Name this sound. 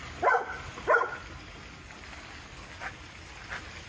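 dog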